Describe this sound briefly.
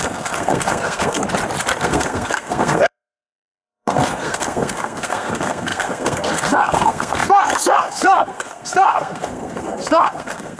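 Running footsteps pounding along with the jostle of gear on a body-worn police camera during a foot chase, mixed with voice-like sounds.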